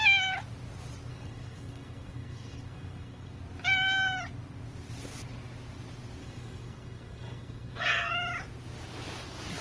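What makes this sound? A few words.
cat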